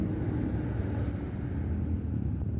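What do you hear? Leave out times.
Motorcycle engine and road noise while riding, a steady low rumble.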